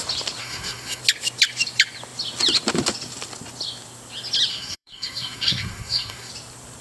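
A small dog rummaging through a plastic wading pool full of toys: rustling, with a few sharp clicks and knocks about one and a half seconds in. Small birds chirp throughout.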